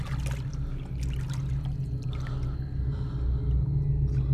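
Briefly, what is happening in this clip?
Pool water lapping and splashing around swimmers over a low steady hum.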